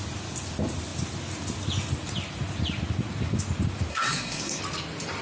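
Water dripping from a wall tap, with one sharp clink about four seconds in.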